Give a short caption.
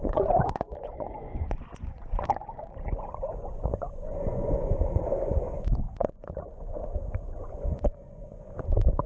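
Water heard from a camera held underwater while snorkelling: a muffled, uneven rumbling and gurgling of water moving around the camera as the swimmer strokes along, with scattered small clicks and knocks.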